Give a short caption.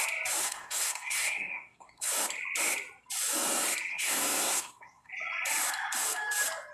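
Airbrush spraying paint in a series of short hissing bursts.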